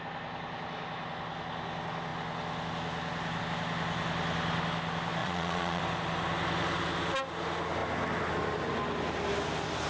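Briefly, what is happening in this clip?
Scania T142E 420's straight-piped V8 diesel driving past.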